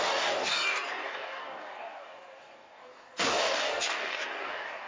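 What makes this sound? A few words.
rifle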